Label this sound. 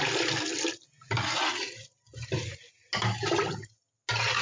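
water pouring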